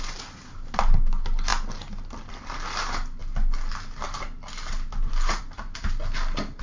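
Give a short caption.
Plastic wrapping on hockey card boxes and packs crinkling and tearing as they are opened by hand: a run of irregular sharp crackles with short pauses.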